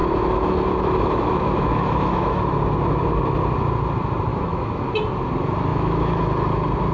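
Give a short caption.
Motorcycle engine running steadily while riding at low speed through traffic, with road and wind noise.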